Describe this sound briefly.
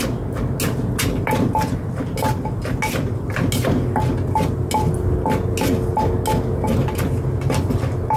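Wooden pestle pounding papaya salad in a clay mortar.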